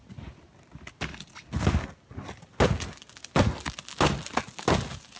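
Footsteps crunching through deep snow, a step about every 0.7 seconds.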